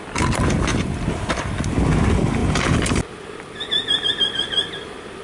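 Crunching footsteps and trekking-pole clicks on a rocky trail, with wind rumbling on the microphone; they cut off abruptly about three seconds in. Then a bird sings a short, wavering trill.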